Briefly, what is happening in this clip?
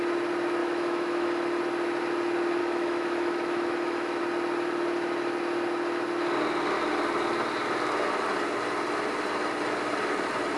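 Milling machine spindle running steadily while a half-inch end mill cuts along the side of a metal block.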